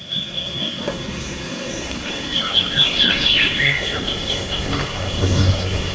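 Birds calling: rapid runs of short, high chirps mixed with a few falling whistles, fading up over the first few seconds. A low steady drone joins underneath about halfway through.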